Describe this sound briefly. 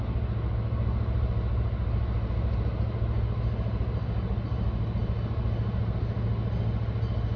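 An SD40-2 diesel locomotive's 16-cylinder two-stroke EMD engine rumbles steadily as it approaches.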